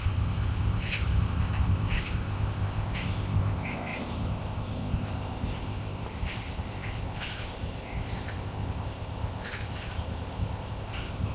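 Steady high-pitched drone of insects singing, with scattered light ticks and rustles over it.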